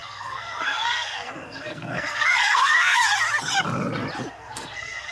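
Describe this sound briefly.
Tasmanian devil screeching.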